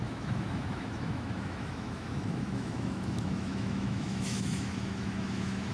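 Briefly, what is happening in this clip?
Diesel engine of a Sumitomo SH210 hydraulic excavator running steadily with a low hum as the machine digs and swings.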